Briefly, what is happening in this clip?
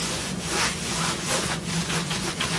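Clothes iron sliding and rubbing back and forth over fabric on an ironing board, used dry without steam, with scattered small clicks and knocks. A steady low hum runs underneath.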